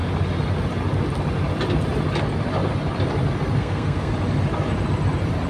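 Steady low drone of an engine running, with a few faint clicks.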